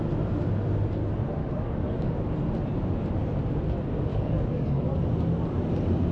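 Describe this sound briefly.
Steady city traffic, with an emergency vehicle's siren wailing slowly up and down.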